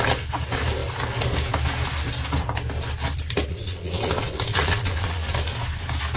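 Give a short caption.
Dyed gym chalk blocks being crushed by hand: continuous dry crunching and crumbling, with a few sharp snaps as chunks break, over a low steady hum.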